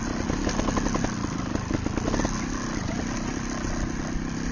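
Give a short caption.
Off-road motorcycle engine running as the bike rides over a rocky trail, under a rushing noise.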